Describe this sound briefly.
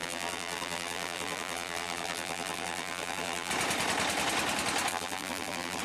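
Boat engine running steadily under way, a fast even pulsing beat that holds at one level throughout.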